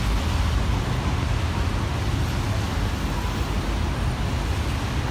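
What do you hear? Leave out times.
Heavy rain falling steadily: a dense, even hiss with a low rumble beneath it.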